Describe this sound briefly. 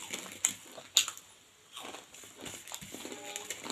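Close-up crunchy chewing of bhujia, the crisp fried gram-flour noodle snack: a steady run of irregular crisp crunches and bites.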